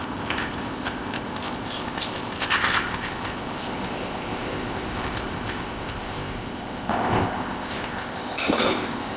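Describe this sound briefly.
Clicks, knocks and light rattles of lamp parts being handled as the lamp is reassembled: its metal base, wiring and plastic end cap.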